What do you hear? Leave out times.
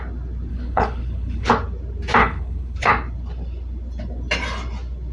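Chef's knife chopping a red onion on a wooden cutting board.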